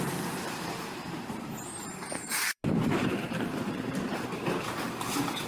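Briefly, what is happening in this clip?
A CNG Mack/McNeilus rear-loader garbage truck running at the curb while recyclables are tipped from wheeled bins into its hopper, bottles and cans clattering and knocking as they land.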